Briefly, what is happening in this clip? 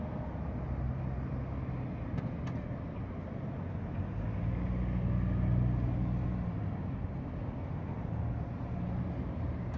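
Steady street traffic.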